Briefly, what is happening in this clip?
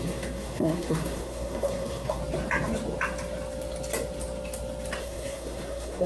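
A spoon clicking and tapping lightly against a small cup, in scattered irregular taps, over a steady faint hum.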